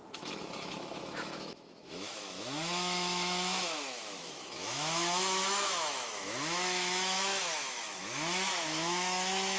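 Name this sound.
chainsaw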